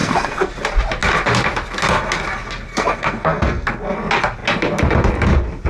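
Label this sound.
knocks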